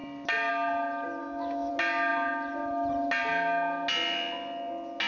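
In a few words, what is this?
church bell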